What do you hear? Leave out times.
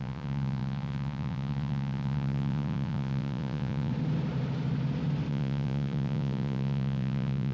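Side-by-side UTV engines running on a steep trail climb.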